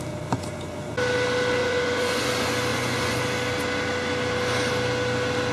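A small electric fan running: a steady air noise with a steady low hum, starting abruptly about half a second in.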